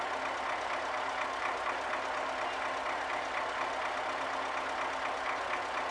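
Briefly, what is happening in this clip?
Tractor diesel engine idling steadily, an even, unchanging run with a fast regular pulse.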